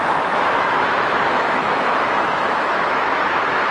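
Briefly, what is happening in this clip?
Jet airliner engines running, a steady rushing noise with no change in pitch.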